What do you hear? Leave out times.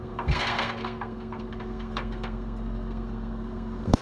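Airsoft gunfire.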